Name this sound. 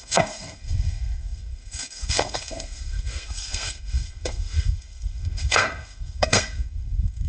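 knife chopping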